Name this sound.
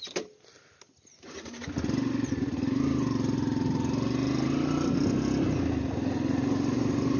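engine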